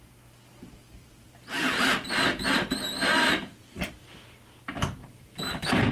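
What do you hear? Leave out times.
Cordless drill/driver driving round-head wood screws into wood.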